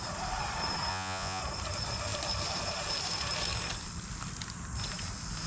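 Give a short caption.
1/8-scale 3D-printed RC Jeep CJ7 rock crawler driving over grass and dry leaves: its Flash Hobby 1100KV brushless motor and Hobbywing ESC give a steady high whine over drivetrain and tyre noise.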